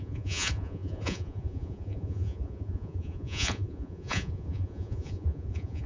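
Trading cards sliding against each other as a stack of Pokémon cards is flipped through one at a time: four short swishes, two about half a second in and two more about three and a half seconds in, over a faint low room hum.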